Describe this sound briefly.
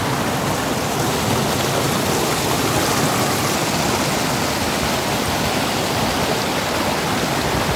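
Water rushing over rocks in a fast-flowing stream.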